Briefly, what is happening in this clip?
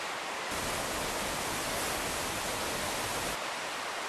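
Kootenai Falls' steady rushing roar of white water pouring over rock ledges, the Kootenai River in high flow, swollen by fast snowmelt.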